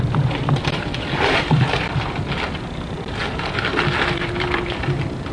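Wrapping paper being torn and crumpled off a present by a small child's hands, in irregular crinkly bursts.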